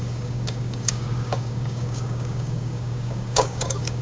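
A few scattered light clicks and taps from hand-fitting a new fuel injector as it slides into place, over a steady low hum.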